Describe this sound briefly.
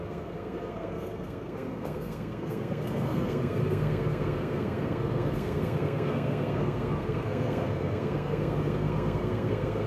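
Scania K230UB bus with its Scania DC9 diesel engine and ZF Ecomat automatic gearbox running under way, heard from inside the bus.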